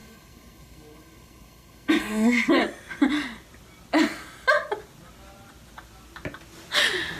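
Girls laughing and giggling in three short bursts.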